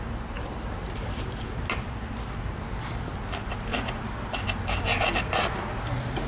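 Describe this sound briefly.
Eating sounds at a meal: short bursts of crisp clicking from chewing and cutlery.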